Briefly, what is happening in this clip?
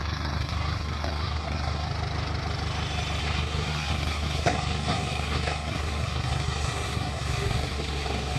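Small farm tractor's diesel engine running under load as it pulls a four-row corn planter, with a steady low firing beat.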